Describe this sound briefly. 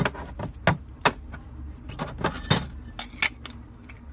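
Metal wrenches, nuts and diamond cutting discs clinking and clattering as they are handled and set down on a hard surface, in irregular clusters of sharp clicks over a faint low hum.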